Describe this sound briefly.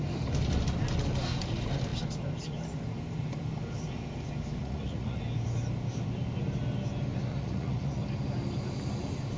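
Inside a moving shuttle bus: a steady low engine drone and road noise.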